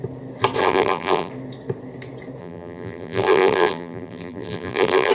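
Three short bursts of close scraping and rubbing, each about half a second, over a steady low hum.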